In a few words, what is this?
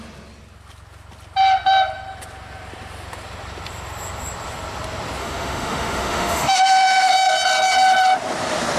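train horn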